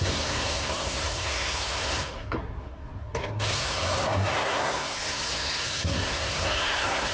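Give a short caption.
Compressed-air spray gun with a long wand hissing as it sprays oil undercoating into a pickup's front fender cavity. The spraying comes in three long bursts.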